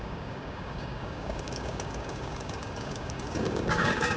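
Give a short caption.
An ambulance van driving past, its engine and tyres over steady outdoor traffic noise.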